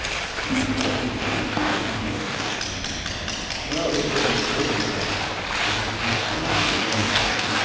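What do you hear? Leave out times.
Indistinct voices talking in a large, echoing hall, over a dry scratching of a block of blue chalk rubbed across a concrete floor. Now and then there is a knock.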